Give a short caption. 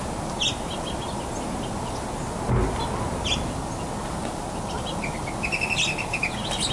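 Small finches chirping and twittering.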